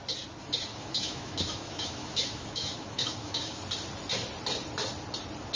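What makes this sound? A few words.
wok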